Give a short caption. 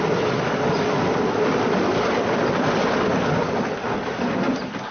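River water moving and lapping around a canoe's hull as it drifts, mixed with wind noise on the microphone.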